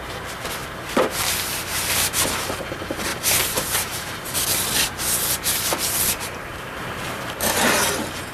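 A cloth rubbed in short, quick strokes along the steel blade of a Martindale No. 204 machete lying on a wooden bench, with a single sharp knock about a second in and one last stroke near the end.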